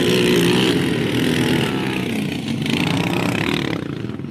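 Off-road vehicle engines running on sand dunes, the engine note shifting in pitch partway through as they rev and ease off.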